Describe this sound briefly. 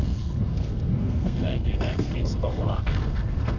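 Wind buffeting the microphone.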